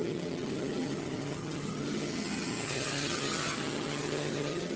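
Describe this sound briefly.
A procession of motorcycles riding past one after another, engines revving, their pitch rising and falling again and again as each bike goes by.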